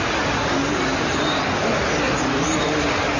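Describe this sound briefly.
1:10 electric touring RC cars racing on a carpet track: their motors and gear drives whine high, rising and falling over and over as the cars accelerate and brake, over a steady background hiss.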